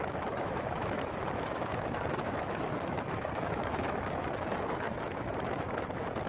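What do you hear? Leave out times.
Steady tyre and wind noise of a car travelling at highway speed.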